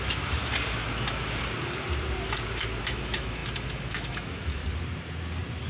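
Thin plastic drink bags crinkling and clicking in the hands as they are twisted shut, tied with rubber bands and set down on a wooden table. There are a dozen or so short sharp clicks, clustered in the middle, over a steady low background rumble.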